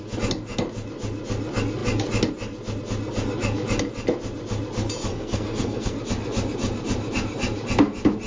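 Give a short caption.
Power hammer running steadily, its dies striking a hot steel bar in a rapid, even run of blows as a tong rein is drawn out.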